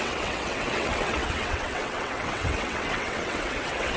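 Shallow seawater washing and lapping in small waves, a steady hiss.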